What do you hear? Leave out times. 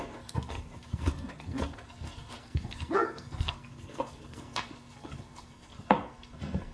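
Great Dane chewing a raw deer shank: an irregular run of wet crunches, cracks and tearing sounds as its teeth work the meat and bone.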